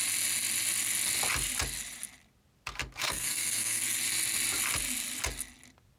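Small LEGO Power Functions electric motor running with a faint steady hum in two runs of about two seconds each. It is switched on and off by a LEGO Technic push-push latching switch working a Power Functions pole-reverser switch. Plastic clicks from the switch mark the presses.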